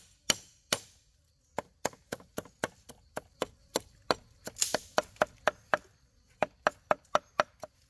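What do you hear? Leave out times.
A knife chopping on a cutting board.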